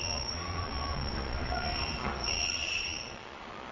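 Interior ride noise of a Class 142 Pacer diesel multiple unit: a steady low rumble from the running gear under a constant high whine, with wheel squeals coming and going at the start and again around the middle. The noise eases a little near the end.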